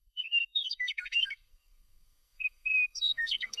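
A songbird chirping and trilling in two quick phrases of whistled notes, with a short pause between them.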